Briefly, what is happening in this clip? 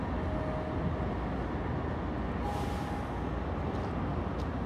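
Steady vehicle noise.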